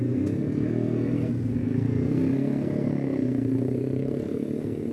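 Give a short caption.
Tuned Honda race motorcycle engine revved on a paddock stand with quick, repeated throttle blips, the pitch rising and falling over and over.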